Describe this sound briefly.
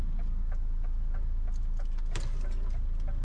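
A motorcycle pulling in to stop.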